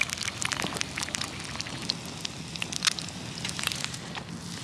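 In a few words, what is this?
frying food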